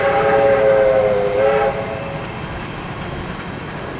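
A train sounds one long, chord-like warning blast that cuts off about one and a half seconds in. A low rumble from the approaching train carries on after it.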